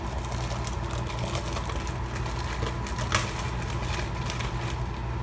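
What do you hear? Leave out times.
Plastic packaging of tortilla wraps rustling and crinkling as it is opened and handled.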